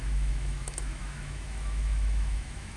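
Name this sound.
rumble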